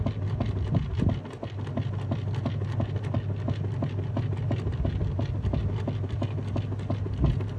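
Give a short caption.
Maytag Heritage top-load washing machine agitating a load of blankets in water: a steady low motor hum with the churn and slosh of the agitator and wash water.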